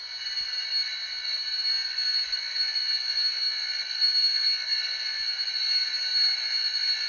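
Diamond dresser dressing the grinding wheel of a Harig surface grinder: a steady high-pitched whine made of several ringing tones, which stops suddenly right at the end.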